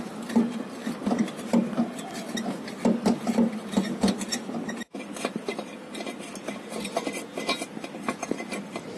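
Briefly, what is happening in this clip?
Scattered light metallic clinks and taps, irregular and unevenly loud, as of metal tools and parts being handled during engine work.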